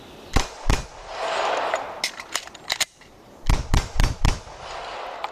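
Glock pistol shots: a pair about half a second in, a few fainter pops, then a quick string of four shots roughly a third of a second apart about three and a half seconds in.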